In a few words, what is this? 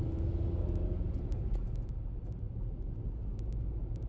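car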